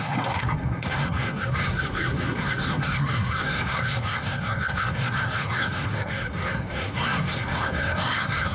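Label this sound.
utensil scraping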